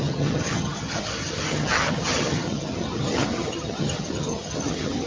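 Nekojasuri file-style grooming brush stroking through a cat's fur: soft rubbing, scraping strokes, one louder stroke about one and a half seconds in.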